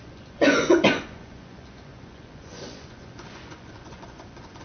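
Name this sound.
cough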